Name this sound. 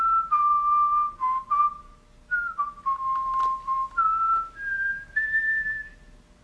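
whistling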